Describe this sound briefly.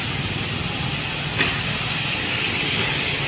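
Steady outdoor background noise: a low rumble with a hiss over it, and one faint click late on.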